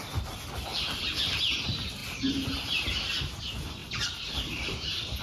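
Small birds chirping again and again, over the regular dull thuds of a horse's hooves on soft arena footing as it circles on a lunge line.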